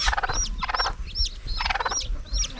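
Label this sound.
hen and chicks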